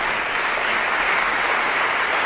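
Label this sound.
applause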